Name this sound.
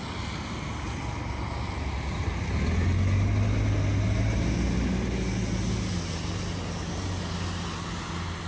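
bus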